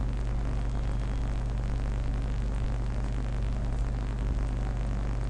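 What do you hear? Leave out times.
Steady low electrical hum with an even hiss of noise over it, with no distinct events.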